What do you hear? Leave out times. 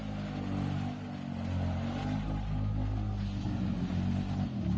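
Off-road 4x4's engine held at high revs under heavy load as it ploughs through a deep mud hole, with mud and water spraying.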